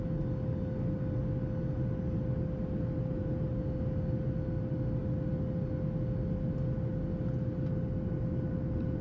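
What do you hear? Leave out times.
Cabin noise in a Boeing 737 MAX 8 climbing after takeoff: the CFM LEAP-1B engines and rushing air make a steady, unbroken low roar, with one constant hum tone riding above it.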